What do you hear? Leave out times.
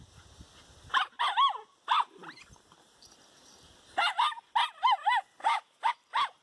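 Small dogs barking and yipping in high-pitched bouts of several quick barks, about six bouts in all, some calls wavering in pitch like yelps.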